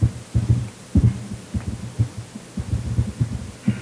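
Typing on a laptop keyboard, the keystrokes picked up as irregular dull low thumps through the lectern microphone, several a second.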